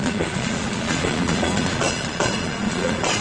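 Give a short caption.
A passenger train pulling out behind a ЭП1М electric locomotive.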